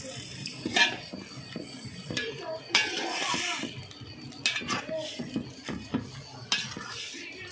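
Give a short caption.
A metal spoon repeatedly scraping and clinking against an aluminium cooking pot as food in gravy is stirred. Voices are heard in between.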